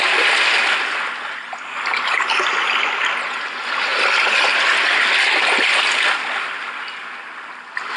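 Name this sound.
ocean waves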